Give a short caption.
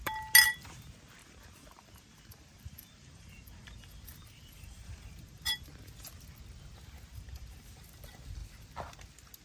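Metal spoon clinking against a small bowl while a dipping sauce is mixed: a few sharp, ringing clinks.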